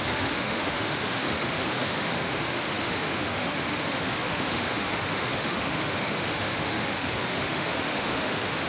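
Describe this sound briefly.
Rushing water: a loud, steady hiss with no pauses or changes, like a river rapid or waterfall.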